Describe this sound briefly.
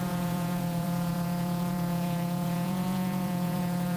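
Electric motors and propellers of a Y6 multirotor drone, whining and humming steadily as heard from its onboard camera, the pitch shifting slightly a few times as the throttle changes.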